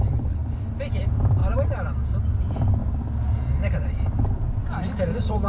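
Car cabin noise: a steady low rumble of the engine and tyres heard inside a moving car, under talking.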